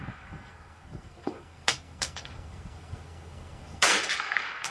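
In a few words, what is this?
rifle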